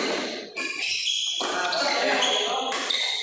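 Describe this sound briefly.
Indoor badminton doubles play: players' voices echo in a large hall, with racket strikes on the shuttlecock.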